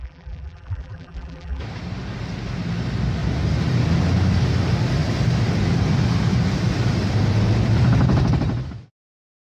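Car driving through a flooded street in a heavy downpour, heard from inside the cabin: a low engine and road rumble with water noise that swells over the first few seconds, then cuts off abruptly about nine seconds in.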